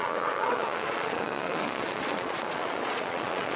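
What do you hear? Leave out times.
Expedition Everest roller coaster train running along its track at speed, heard from a rider's seat with wind buffeting the microphone.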